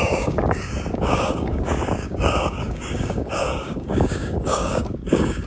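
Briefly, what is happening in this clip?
A man panting hard in a quick, even rhythm of breaths while running uphill.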